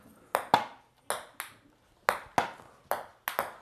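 A ping pong ball rally on a hardwood floor: a run of about a dozen sharp ticks as the ball bounces on the floor and is struck by the paddles, coming faster near the end.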